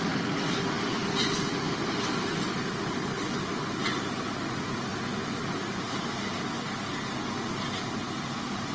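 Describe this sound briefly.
Jet engines of a FedEx Boeing 777F (GE90 turbofans) on landing approach, passing low overhead with a falling pitch and fading as the plane moves away toward the runway.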